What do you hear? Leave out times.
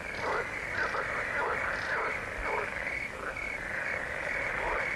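Frog chorus at a pond.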